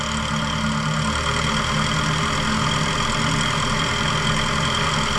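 Cessna Skyhawk's piston engine idling steadily, propeller turning, as the plane holds short of the runway waiting for departure.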